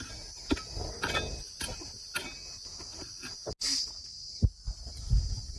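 A short-handled hoe chops and scrapes into dry soil in repeated strokes over a steady high buzz of insects. The chopping stops at a cut about three and a half seconds in, and the insects carry on.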